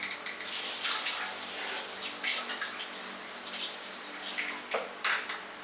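Handheld bidet sprayer spraying water with a steady hiss for about four seconds, then stopping. A couple of sharp knocks follow about five seconds in.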